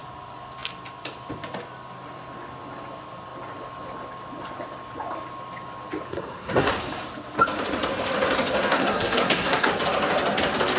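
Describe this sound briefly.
A hot-wash parts washer cabinet being opened after its cycle.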